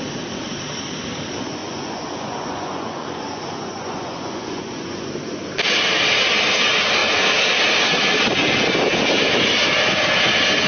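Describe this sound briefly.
Antonov An-22's four turboprop engines with contra-rotating propellers running as the transport lands and rolls out.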